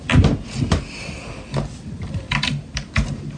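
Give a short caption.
Clear slime being squeezed, pressed and stretched by hand, giving many small irregular clicks and crackly pops.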